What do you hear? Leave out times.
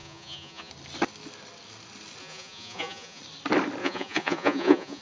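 Beef patties and pork faintly sizzling over charcoal on a Weber kettle grill.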